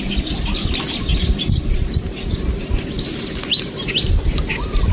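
Small birds chirping, a scatter of short high chirps and quick upward calls, over low knocks and rustling.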